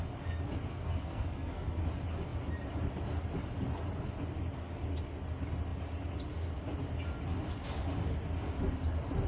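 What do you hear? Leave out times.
Train running at speed, heard from on board: a steady low rumble of wheels on the track, with scattered sharp clicks and knocks from the rails.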